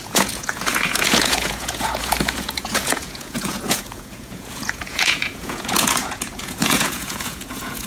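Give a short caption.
Dog eating dry kibble from a bowl: irregular crunching and chewing.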